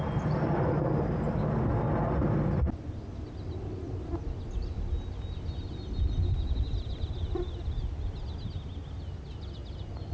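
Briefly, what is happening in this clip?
Wind buffeting the microphone with birds chirping over an open meadow.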